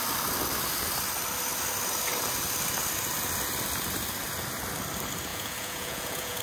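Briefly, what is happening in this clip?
A vehicle engine running.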